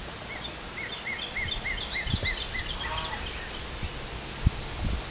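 A songbird singing a quick run of about eight repeated notes, roughly four a second, then a burst of higher chattering notes. A couple of soft knocks from wooden hive frames being handled.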